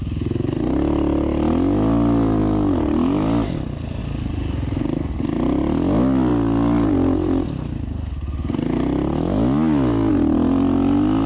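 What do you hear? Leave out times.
Off-road rally motorcycle engine running hard over sand dunes.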